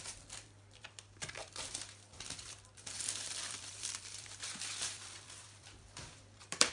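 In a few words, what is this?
plastic wrap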